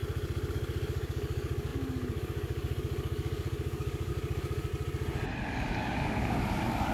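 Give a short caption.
Motor scooter engine running while riding, with a steady, even low pulsing beat.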